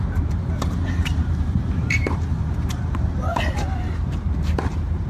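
Tennis balls struck by rackets and bouncing on a hard court in a practice rally: sharp pops about once a second, the loudest a little past the middle, over a steady low rumble.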